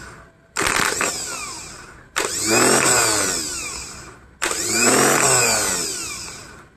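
Serviced Toyota Rush starter motor bench-run off a battery: a clack as the solenoid is energised, then the motor whirs up to speed and winds down. This happens about three times, near one, two and a half and four and a half seconds in. It spins up freely each time, showing the rebuilt starter now works.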